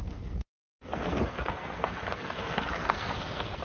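Ford Mustang rolling over a rocky gravel road: its tyres crunch and crackle on loose stones over a low rumble of engine and road noise. The sound drops out completely for a moment just under a second in.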